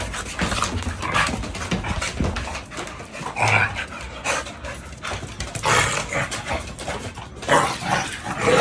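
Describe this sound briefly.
Two dogs wrestling and play-fighting, with irregular bursts of barking and growling.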